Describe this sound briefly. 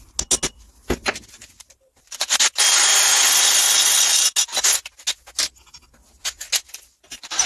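DeWalt cordless drill with a step drill bit cutting a hole through a metal boost pipe held in a vise, in four long bursts of drilling. Short clicks and knocks from handling come between the bursts.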